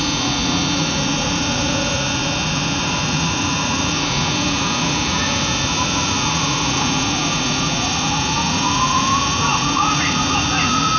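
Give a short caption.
Electric tattoo machine buzzing steadily as it works on skin.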